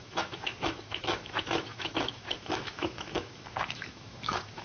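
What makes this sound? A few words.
eating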